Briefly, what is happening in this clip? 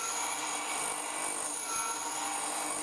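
Cocoa liquor grinding mill running steadily while it grinds cocoa into paste. Its motor gives a high, steady whine.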